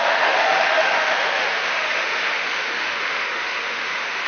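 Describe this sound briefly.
Audience applauding a graduate across the stage.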